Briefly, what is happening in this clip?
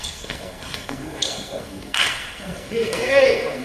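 Badminton rackets striking shuttlecocks, sharp hits at irregular intervals, echoing in a large sports hall, with voices in the background.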